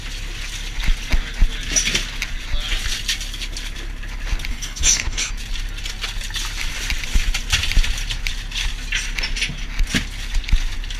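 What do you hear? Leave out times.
Iced whole fish being grabbed by gloved hands from a pen of crushed ice and dropped into a canvas offloading bag: irregular wet slaps, knocks and clinks of fish and ice, over a steady low hum.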